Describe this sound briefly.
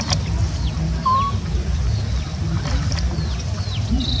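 Outdoor ambience of small birds chirping in short, repeated falling notes.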